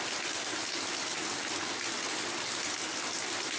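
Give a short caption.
Heavy rain drumming on a corrugated tin roof.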